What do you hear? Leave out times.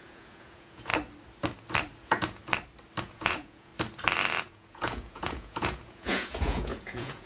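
Clan 0.24 cc model diesel engine being flicked over by hand at its propeller, again and again.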